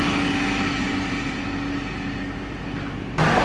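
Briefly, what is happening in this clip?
Street traffic: motor vehicle engines running and cars passing on a city road.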